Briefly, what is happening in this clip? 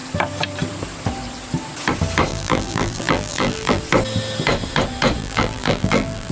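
Wooden mallet striking a steel chisel, chopping a mortise into a wooden beam, with the chisel cutting and scraping in the wood.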